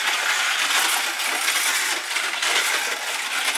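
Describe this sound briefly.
Slot cars lapping a plastic track: a whirring, clattering run of small electric motors, pickup braids and tyres on the track, rising and falling as the cars pass.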